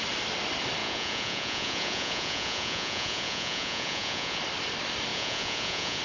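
Steady hiss with a low rumble beneath it and no distinct events: the background noise of a microphone left recording in an empty room.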